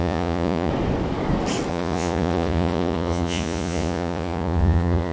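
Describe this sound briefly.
Surf breaking and washing over a rocky shore, with wind buffeting the microphone and a few brief high hisses scattered through.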